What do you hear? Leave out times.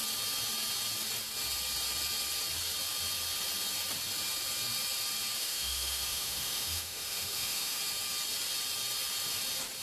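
End mill in a CNC vertical milling machine cutting an aluminum plate.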